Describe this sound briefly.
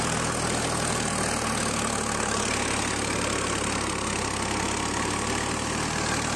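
Sonalika DI 42 tractor's diesel engine running steadily under load while driving a rotavator through the soil, heard from the driver's seat.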